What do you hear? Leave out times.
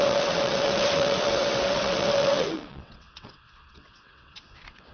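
An electric motor running steadily with a whirring hum and one steady whine.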